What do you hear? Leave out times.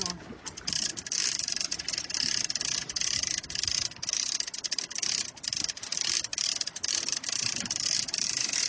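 Heavy conventional fishing reel being cranked against a hooked fish, its gears clicking and rattling in repeated short bursts, one for each stroke of the handle.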